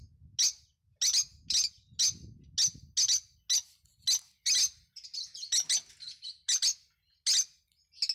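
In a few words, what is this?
lovebird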